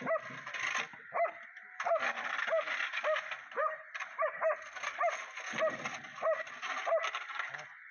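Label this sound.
dog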